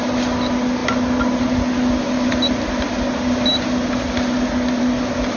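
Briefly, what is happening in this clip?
Butter sauce being passed through a metal sieve into a steel pot.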